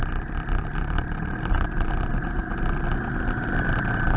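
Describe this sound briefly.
BMW R 1250 GS Adventure's boxer-twin engine running at low speed while the motorcycle climbs a cobblestone street, with a continuous rumble from the tyres on the cobbles.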